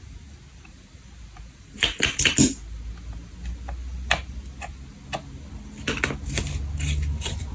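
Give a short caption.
Crisp small clicks and crackles from slime-making materials being handled by hand.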